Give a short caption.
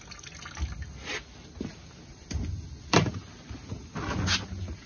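Liquid trickling from the tap of a stainless-steel wax melter into a plastic bucket.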